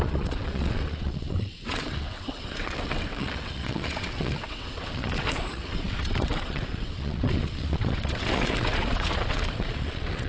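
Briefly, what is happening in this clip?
Wind buffeting the microphone during a fast descent, with a steady rush and frequent short knocks and scrapes.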